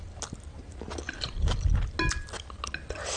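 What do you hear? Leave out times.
Close-up mouth sounds of someone eating chow mein noodles: wet chewing and biting, with many short sharp clicks throughout.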